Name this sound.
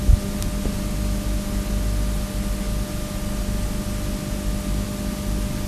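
tape hiss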